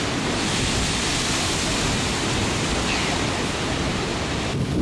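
Loud, steady rush of wind and breaking surf, with the wind buffeting the microphone. It cuts off abruptly near the end.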